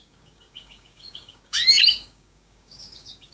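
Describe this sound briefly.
Female European goldfinch in breeding condition calling.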